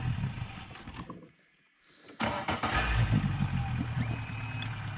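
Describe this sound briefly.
Yamaha VMAX SHO 90 four-stroke outboard motor being started.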